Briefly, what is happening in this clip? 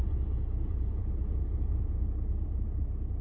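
Inside the cab of a DAF CF 480 lorry on the move: a steady low rumble of engine and road noise.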